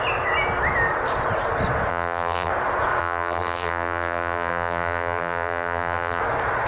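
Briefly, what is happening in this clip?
Outdoor ambience: a steady background hiss.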